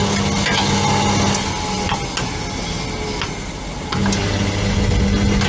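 Treadmill incline motor giving a low electrical hum that stops about a second in and starts again about four seconds in, with several sharp clicks in between.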